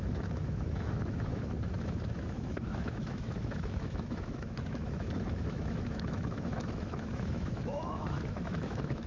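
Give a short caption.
Wind buffeting the action camera's microphone and the tyres of a steel hardtail mountain bike rolling over loose rock on a fast descent, with a steady low rumble and many small clicks and knocks from the bike.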